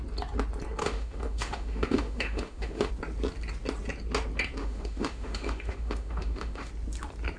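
Close-miked chewing of a mouthful of ice cream bar with a hard, crackly coating: a continuous run of small crunches and clicks, several a second.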